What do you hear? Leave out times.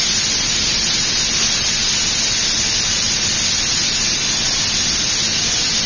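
Steady hiss with a faint low hum throughout, and a few faint clicks.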